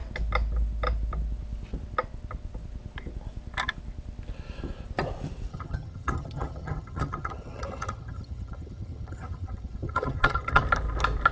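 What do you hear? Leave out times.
Scattered light metallic clicks and ticks from a small milling machine's table feed and tooling being worked by hand.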